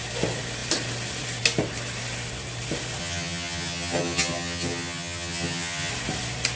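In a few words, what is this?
kitchenware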